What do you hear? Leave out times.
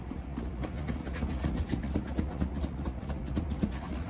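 Cloth with leather cleaner rubbed briskly over a leather shoe's upper, a continuous scratchy rubbing of quick short strokes. The cleaner is being worked in and wiped off to lift old cream and wax from the leather before the cream goes on.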